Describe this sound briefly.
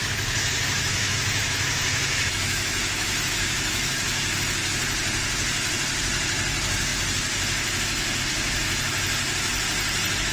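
Steady background hum and hiss, even throughout.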